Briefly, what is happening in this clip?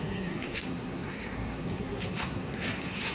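Close-up eating sounds by hand: fingers mixing rice and vegetables on a steel plate, with chewing and biting, heard as irregular short clicks and smacks.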